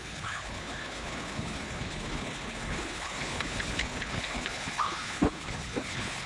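Strong storm wind and heavy rain making a steady rushing noise, with scattered short clicks and a sharp knock about five seconds in.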